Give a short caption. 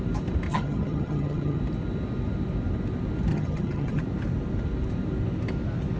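Steady low rumble of an airliner's jet engines and airframe heard from inside the cabin as it taxis, with scattered light clicks and knocks.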